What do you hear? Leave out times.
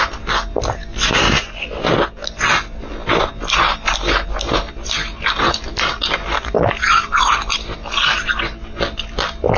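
Crunching as bites are taken out of a porous, rainbow-coloured block of frozen ice and chewed: a dense run of crisp crunches.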